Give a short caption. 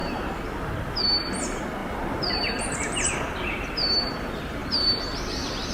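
Small songbirds chirping.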